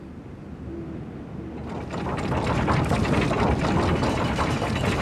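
Iron chains of a city-gate drawbridge clattering quickly through their winch as the drawbridge is lowered, over a low rumble. The clatter starts about one and a half seconds in and grows louder.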